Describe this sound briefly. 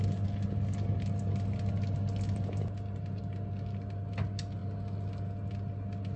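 Oven fan running with a steady hum, while the hot tomato sauce and melted cheese in the baking dish sizzle with faint scattered crackles.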